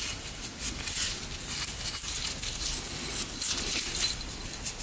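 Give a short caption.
Small metal clicks, clinks and scrapes as the oil control rings are worked off an engine piston by hand.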